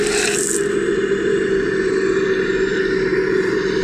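Steady electric motor whine from a 3D-printed RC excavator working, with gravel pouring out of its bucket and rattling down in the first second.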